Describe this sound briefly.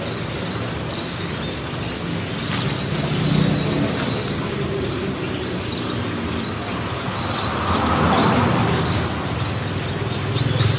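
Insects droning steadily at a high pitch, with a quick repeated chirping over them.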